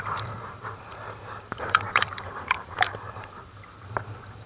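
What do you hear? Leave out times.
Water splashing and lapping as a trammel fishing net is fed out into a river, with several sharp knocks and scrapes.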